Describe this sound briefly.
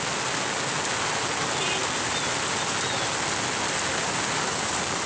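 Heavy rain pouring steadily on a wet road, an unbroken even hiss.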